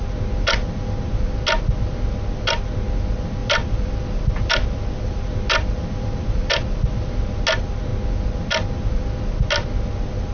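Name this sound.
clock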